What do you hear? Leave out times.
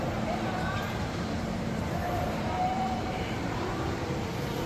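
Shopping-mall ambience: a steady low rumble with indistinct voices of shoppers in the background.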